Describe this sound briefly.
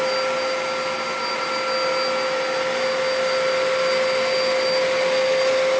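Dyson upright vacuum cleaner switched on.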